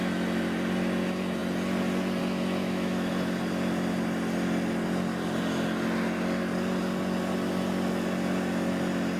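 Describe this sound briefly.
Can-Am 800R ATV fitted with a rubber track kit, its V-twin engine running steadily under way.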